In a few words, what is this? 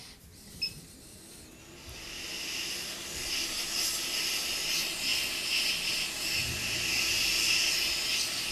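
hot air station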